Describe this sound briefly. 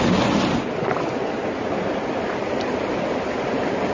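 River water rushing and sloshing close to the microphone as a large pikeminnow is lowered into the current and released by hand, with some wind noise on the microphone.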